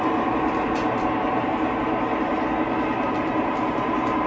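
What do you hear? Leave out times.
O scale model freight trains rolling over three-rail track: a steady rumble and whir of wheels and motors, with a few faint clicks.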